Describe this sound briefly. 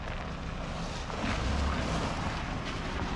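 Jeep Grand Cherokee driving slowly over a gravel drive and pulling up to a stop, its engine running and its tyres on the gravel, with wind on the microphone.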